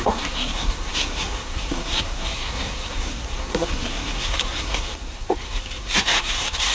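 Rag wiping grease off CV joint parts: soft rubbing and scratching, louder near the end, with a few light clicks of metal parts being handled and set down.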